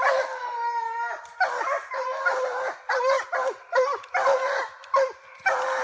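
Treeing Walker coonhounds baying at a tree: a long drawn-out bawl, then a run of shorter chop barks and bawls. This is the hounds barking treed, the sign that they have a raccoon up the tree.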